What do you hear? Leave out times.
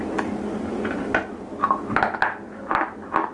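Close-miked dry crunching and snapping of baked clay pieces, broken by hand and bitten, with many sharp separate cracks.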